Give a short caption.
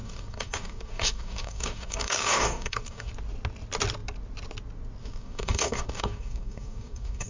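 Plastic screen bezel of an HP 14 Chromebook being pried and peeled off its double-sided tape with a metal prying tool.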